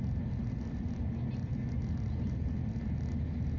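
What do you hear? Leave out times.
Cabin noise of a Nozomi Shinkansen bullet train running at speed, heard inside the carriage: a loud, steady low rumble with a faint, steady high whine above it.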